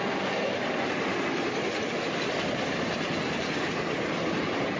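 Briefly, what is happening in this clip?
An express train's coaches run past at high speed with a continuous rushing clatter of wheels over the rails, easing off slightly as the train draws away.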